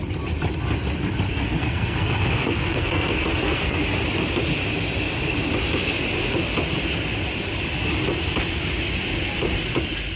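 A narrow-gauge steam train, locomotive 99 7245 and its passenger coaches, pulling slowly into a station. The wheels click irregularly over the rail joints above a steady rumble.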